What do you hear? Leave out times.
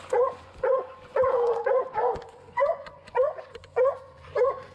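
Redbone coonhounds barking treed.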